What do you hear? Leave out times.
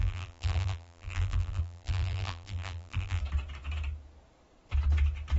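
Typing on a computer keyboard in quick runs of keystrokes, each click carrying a low thud.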